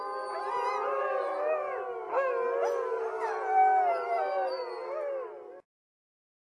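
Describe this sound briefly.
A pack of wolves howling in chorus, many long howls overlapping and gliding up and down in pitch.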